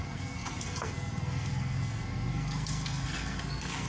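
Light clicks and knocks of aluminium window-frame profiles being handled and pushed together by hand, a few scattered taps, over a steady low hum.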